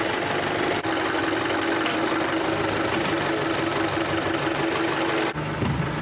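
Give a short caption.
Tractor diesel engine running steadily, heard while it works a front loader.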